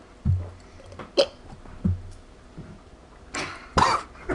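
A man gulping down a glass of spirit in three or four swallows, then coughing and gasping at its sting near the end.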